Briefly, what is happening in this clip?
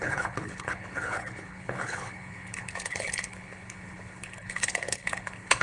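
A spoon stirring a pot of simmering harira, scraping and clinking against the pot.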